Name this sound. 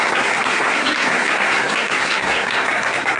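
applause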